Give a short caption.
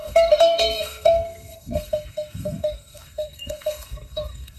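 Metal bell on a walking cow's neck clanking with its steps.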